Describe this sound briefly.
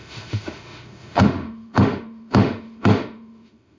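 Hammer knocking a cardboard template down onto the seat-mounting bolts in a car floor, to mark the bolt positions. About a dozen sharp knocks come at uneven intervals, with the cardboard rustling and rubbing between them.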